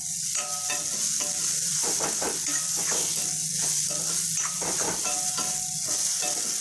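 Metal spatula scraping and tossing cubed idlis around a metal kadai in irregular strokes, with oil sizzling steadily underneath: podi idli being stir-fried on high flame to crisp up. A steady low hum runs underneath, and a sharp click comes near the end.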